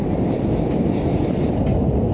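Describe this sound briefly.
Steady, loud rushing rumble of a gravity-run bobsled coaster speeding down its tubular steel rails, with wind buffeting the microphone.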